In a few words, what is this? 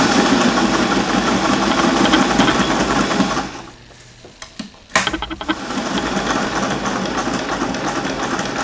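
sewing machine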